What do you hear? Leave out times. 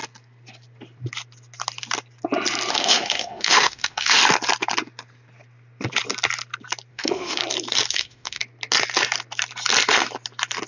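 Foil trading-card pack wrappers being torn open and crinkled.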